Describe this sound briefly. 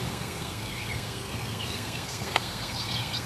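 Songbirds chirping.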